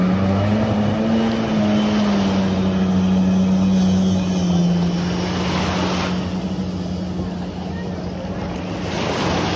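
Jet ski engine running at speed: its pitch rises, peaks about a second in, then eases down into a steady drone as the craft moves off across the water.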